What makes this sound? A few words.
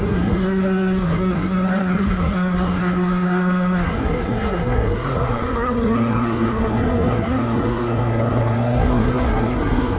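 kart engine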